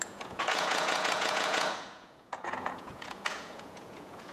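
Tokyo Marui Next Gen G36K airsoft electric rifle firing a rapid full-auto burst of about a second and a half, its recoil-shock mechanism clacking with each shot. It is followed by two single sharp clicks about a second apart.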